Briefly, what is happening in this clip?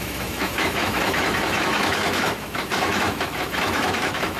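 Kobelco hydraulic excavator running, its diesel engine and hydraulics working under load, while the steel bucket scrapes and knocks against a large boulder and loose rock, with frequent clattering of stone throughout.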